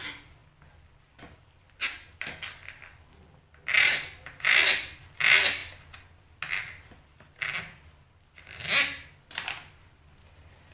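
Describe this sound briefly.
Kitchen knife slicing raw peeled potato into long strips on a plastic cutting board: about a dozen separate short cuts.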